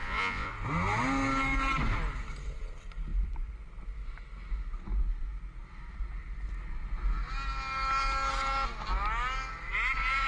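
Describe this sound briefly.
Snowmobile engines revving in repeated bursts while riding through deep powder snow, the pitch climbing and dropping with the throttle and settling back to a lower drone between bursts.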